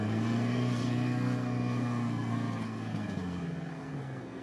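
Toyota Land Cruiser 70-series engine working hard as it climbs a sandy hill. Its revs rise over the first second and hold, then fall away in the last couple of seconds as it fades.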